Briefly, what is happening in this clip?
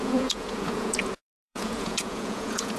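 A swarm of wild honey bees buzzing, a steady droning hum.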